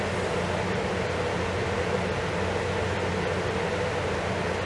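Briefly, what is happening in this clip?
Steady hum and even hiss of room ventilation, with a low drone and a faint held tone.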